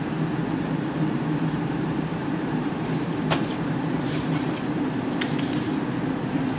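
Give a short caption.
A steady low mechanical hum.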